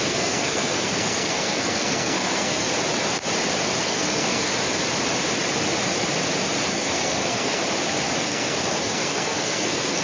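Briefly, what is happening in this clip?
Shallow rocky river rushing over stones and boulders: a steady, unbroken rush of white water.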